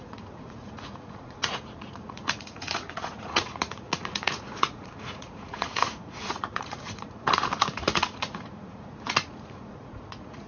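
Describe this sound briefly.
Paper rustling and crinkling as a handwritten letter and thin paper envelopes are handled and folded, with scattered soft clicks.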